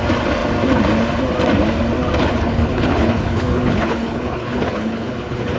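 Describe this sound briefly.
Jet ski engine running hard at speed, its steady drone dipping and rising in pitch a few times as the craft turns and hops the waves.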